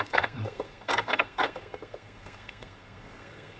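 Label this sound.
sewing machine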